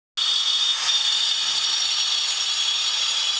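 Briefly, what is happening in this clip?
Handheld angle grinder with a cutting disc cutting into a block of sandstone. It is a steady, high grinding whine whose pitch wavers slightly as the disc is loaded.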